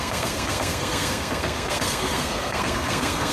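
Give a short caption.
EF510 electric locomotive and its long container freight train passing at speed.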